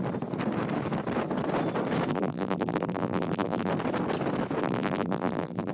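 Wind buffeting the microphone on a moving pontoon boat: a loud, continuous rush that flutters constantly.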